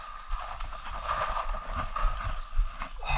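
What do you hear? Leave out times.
Uneven wind buffeting on the microphone with light rubbing and handling noise as a paint pad is worked along the bars of a metal gate.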